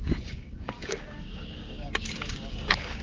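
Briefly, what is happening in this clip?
Water splashing and sloshing as a hooked freshwater drum is brought into a landing net at the shoreline, with scattered clicks and knocks.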